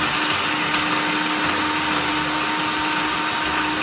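Electric food processor running steadily, its blade grinding a bowl of biscuits into crumbs, with a steady motor hum under the noise of the grinding.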